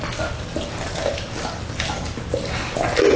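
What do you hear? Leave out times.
Doberman eating a piece of raw turkey off a tile floor: wet chewing, licking and gnawing, with irregular clicks and smacks that come in louder bouts.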